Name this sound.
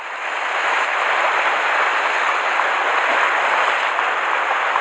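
surf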